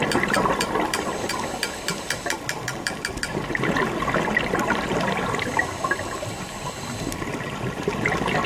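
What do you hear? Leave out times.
Scuba diver breathing through a regulator underwater: slow, repeated swells of exhaled bubbles rumbling and fading between breaths.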